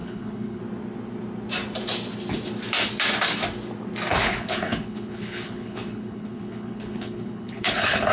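Tape measure and hands working on a laminate countertop: scattered light clicks and knocks, with one heavier knock about halfway and a quick cluster of clicks near the end, over a steady low hum.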